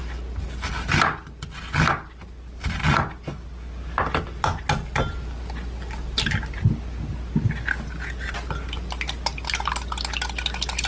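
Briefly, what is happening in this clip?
Kitchen knife chopping green onion on a wooden cutting board.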